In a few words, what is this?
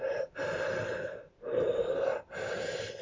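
breathing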